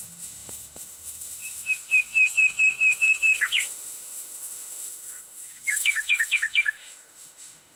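A bird calling: a run of about ten quick, repeated high notes lasting about two seconds, then a shorter run of about five double notes about five and a half seconds in.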